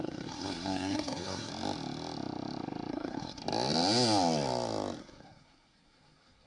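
Small motorcycle engine revving as it rides into a stream, loudest about three and a half seconds in as it pushes through the water, its pitch rising and falling, with water spraying. About a second later the engine cuts off suddenly: it has drowned in the water.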